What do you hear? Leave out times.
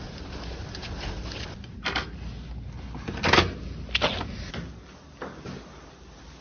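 Hotel room door being unlocked and opened: a few sharp clicks and clunks of the lock and latch.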